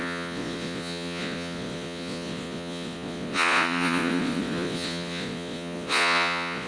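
Two sharp smacks about two and a half seconds apart, each ringing out in a reverberant gym. They come from a group of karate students executing a technique together on a wooden floor.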